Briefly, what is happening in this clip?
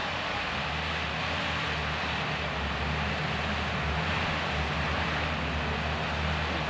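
Komatsu 941 wheeled forest harvester's diesel engine running steadily with a low hum while the boom and harvester head work at the base of the trees.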